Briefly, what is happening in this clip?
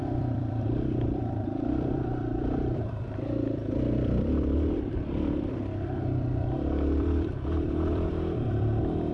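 2019 Yamaha XT250's air-cooled single-cylinder four-stroke engine running under load, its pitch rising and falling several times as the throttle opens and closes.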